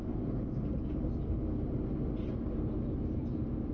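Steady rumble of engine and road noise heard from inside a moving vehicle's cabin.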